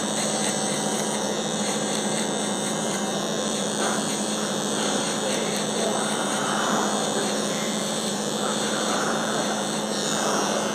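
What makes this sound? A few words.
hair trimmer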